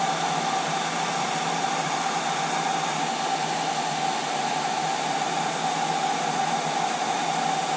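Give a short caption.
Braun hair dryer running steadily: a rush of blown air with a steady mid-pitched motor whine, used as a heat gun to shrink heat-shrink tubing.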